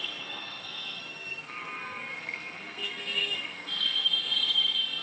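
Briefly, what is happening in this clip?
Metro train running along the station platform, with high metal-on-metal squealing that comes and goes in shifting tones over the steady rumble of the train.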